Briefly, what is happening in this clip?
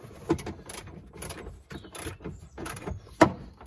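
Hand socket wrench ratcheting and knocking as a seat belt anchor bolt is tightened by hand in a cramped car interior: irregular clicks and knocks of metal and plastic.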